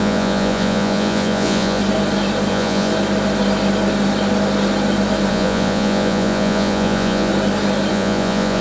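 Steady electrical hum with hiss, unchanging throughout, with a couple of faint ticks about one and a half and two and a half seconds in.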